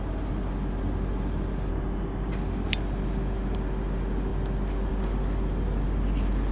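Steady low machinery hum with a deep, even drone, and a couple of faint short ticks about two and a half seconds in.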